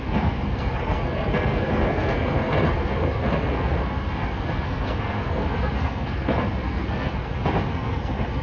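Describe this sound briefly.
Yokohama Municipal Subway Blue Line 3000A-series train running on open track, heard from inside its cab.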